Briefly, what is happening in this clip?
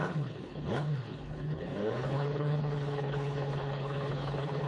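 Suzuki GSX-R1000 superbike's inline-four engine running on its stand, held at a steady raised idle and blipped in three bursts of several quick, sharp revs each.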